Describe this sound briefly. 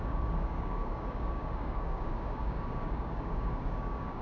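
Low, steady rumbling ambience with a thin constant high tone above it, slowly fading away.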